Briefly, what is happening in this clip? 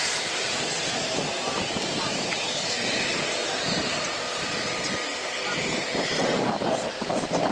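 A Class 221 Super Voyager diesel train rushes past at speed alongside a rail head treatment train worked by Class 66 diesel locomotives, whose water jets hiss onto the rails.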